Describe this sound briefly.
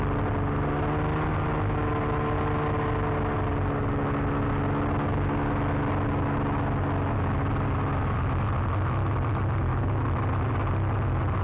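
Snowmobile engine running loud and steady, heard from on board as the machine travels along the trail pulling a trail groomer; its engine note shifts a little in pitch now and then.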